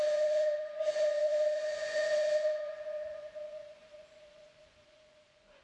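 Steam whistle blowing one long steady note over a hiss of escaping steam, fading away over about four seconds.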